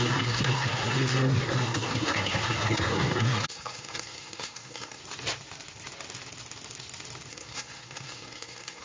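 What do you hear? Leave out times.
Mushrooms boiling in a pot on a gas burner.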